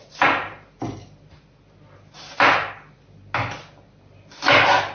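Kitchen knife cutting a green bell pepper into large pieces on a cutting board: five unevenly spaced cuts, each a sharp knock of the blade on the board, the last the loudest.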